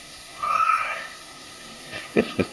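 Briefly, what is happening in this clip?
A domestic cat meowing.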